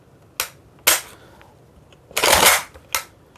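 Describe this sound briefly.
Metallic clacks and clicks from the action of an Inter Ordnance XP AK-style shotgun being cycled and dry-fired to show its full trigger reset.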